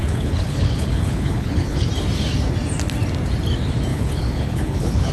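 Outdoor park ambience: a steady low rumble with faint bird chirps, and one sharp click about three seconds in.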